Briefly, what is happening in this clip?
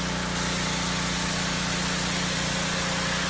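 Gas pressure washer with a Honda GC190 single-cylinder four-stroke engine, running steadily under load, with the loud hiss of its fan-tip nozzle spraying water onto wooden deck boards.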